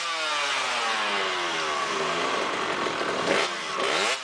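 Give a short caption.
Two-stroke dirt bike engine revved hard over and over, its pitch climbing and dropping back with each burst of throttle as the bike is worked up over rocks and roots.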